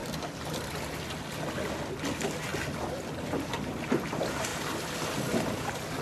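Steady wind and water noise on open water, with a faint low hum and a few faint knocks.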